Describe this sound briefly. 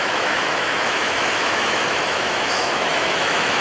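Steady rushing roar of storm wind and a rough, cyclone-driven sea: an even, unbroken noise with no separate wave crashes standing out.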